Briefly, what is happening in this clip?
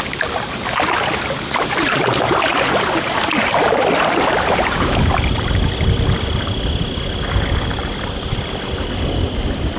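Kayak paddle strokes in river water.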